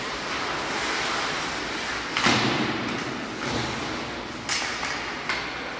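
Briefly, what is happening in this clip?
Ice hockey play in a rink: a steady wash of arena noise.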